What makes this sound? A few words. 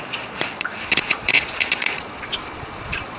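ambience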